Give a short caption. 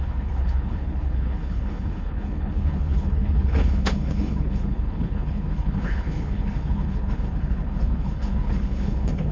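An engine humming steadily and low.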